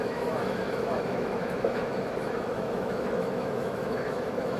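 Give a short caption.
Interior running noise of a CRH6A electric multiple unit in a tunnel.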